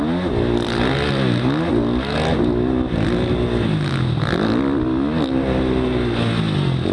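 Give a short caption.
Motocross dirt bike engine heard from on board, revving up and down repeatedly through the gears as it is ridden around a dirt track, under a constant rush of noise.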